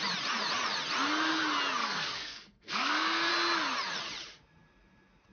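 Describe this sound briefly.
Electric drill with a roughly 4 mm bit drilling out a stripped balisong pivot screw.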